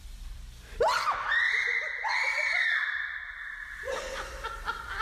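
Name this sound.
scream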